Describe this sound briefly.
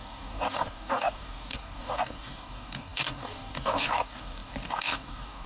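Sharp clicks and snaps of side cutters and handling on an 18650 lithium-ion battery pack held in plastic cell holders, with a few short squeaks between them. One louder snap comes late on.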